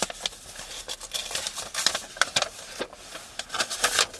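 Close rustling and irregular light clicks of handling: a small slip of paper being looked for and handled.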